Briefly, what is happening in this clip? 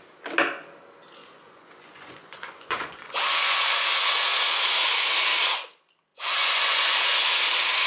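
Handheld vacuum cleaner sucking up sawdust from a freshly drilled wooden board: a loud, steady hiss that runs in several spells, cutting out briefly and starting again. A few light knocks come before it starts and after it stops.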